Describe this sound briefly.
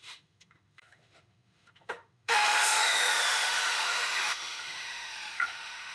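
A few clicks and knocks as the tape and saw are handled.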